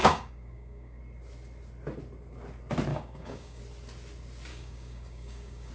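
Cardboard packaging being handled during an unboxing. A sharp knock comes just after the start, a softer knock about two seconds in, and a short cluster of thumps and rustling around three seconds in as a cardboard box is moved and bubble wrap is pulled off.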